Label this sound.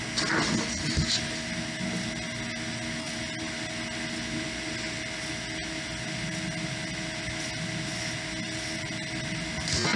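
paper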